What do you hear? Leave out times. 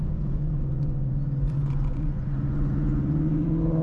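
2016 Shelby GT350's 5.2-litre flat-plane-crank V8, straight-piped with long-tube headers, accelerating and easing off several times, its pitch climbing and falling, with a few sharp cracks along the way.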